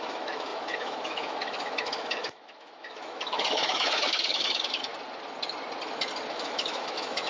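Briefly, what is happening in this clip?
Class 24 diesel locomotive's Sulzer six-cylinder engine running with a steady knocking clatter as it moves slowly past.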